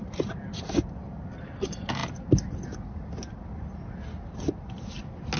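Rustling and scattered clicks and knocks as a blackout curtain, held up with binder clips, is pulled down from an SUV's rear side window. One sharp knock about two seconds in is the loudest sound.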